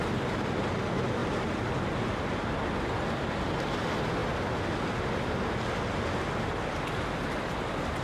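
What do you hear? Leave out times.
Sea surf washing steadily over the rocky shore, a continuous even rush.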